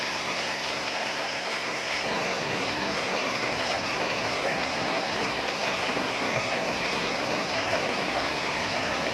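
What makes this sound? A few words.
waterfall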